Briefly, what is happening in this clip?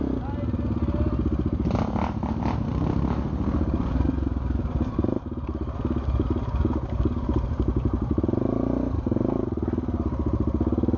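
Single-cylinder four-stroke engine of a Honda Tornado trail bike running at low, shifting revs on a rough downhill dirt trail, with occasional knocks and rattles as the bike goes over bumps.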